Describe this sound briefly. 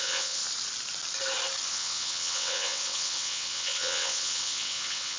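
Strip loin steak sizzling in butter in a cast-iron skillet.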